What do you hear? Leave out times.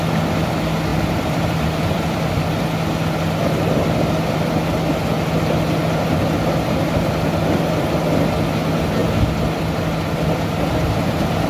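A large diesel engine running steadily at idle, a constant even hum with no revving.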